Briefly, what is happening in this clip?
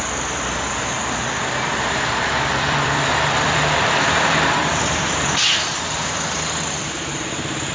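Road traffic.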